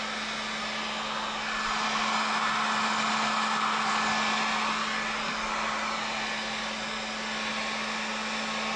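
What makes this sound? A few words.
hot-air blower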